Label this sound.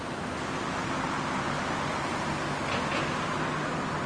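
traffic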